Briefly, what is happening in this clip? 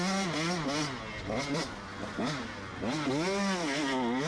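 KTM 150 two-stroke dirt bike engine being ridden hard, its pitch repeatedly climbing and dropping as the throttle is worked and the gears change.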